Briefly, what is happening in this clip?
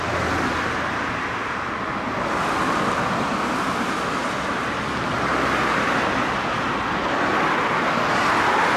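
Steady road traffic noise from vehicles passing on the road deck, swelling and easing as cars and trucks go by, with a low rumble underneath.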